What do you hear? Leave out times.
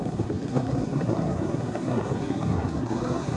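Wind buffeting the microphone: a loud, uneven rumble.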